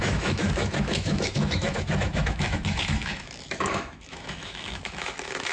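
Fresh globe artichoke being pulled and split apart by hand: a quick run of short crisp snaps and rubbing of the leaves, with one louder knock about four seconds in.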